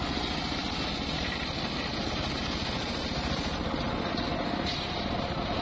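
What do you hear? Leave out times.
Large circular blade of a homemade saw bench ripping lengthwise through a teak log, running steadily under load for the whole stretch.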